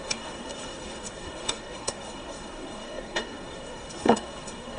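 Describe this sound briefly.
Scattered clicks and clinks from handling a stainless steel mixer bowl, metal dough hook and plastic dough scraper, over a faint steady hum.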